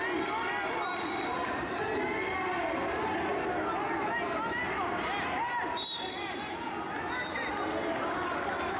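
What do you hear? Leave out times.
Spectators and coaches at a college wrestling match shouting and talking over one another without pause in a large gym hall, with occasional brief high-pitched squeaks.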